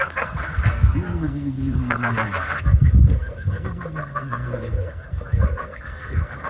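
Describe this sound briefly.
A flock of month-old white domestic goslings calling continuously, a dense chorus of honks and chatter.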